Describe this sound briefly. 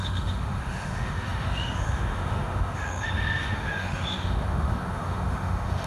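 Outdoor birdsong: several wild birds giving short chirps and calls, with a quick trill, over a steady low rumble.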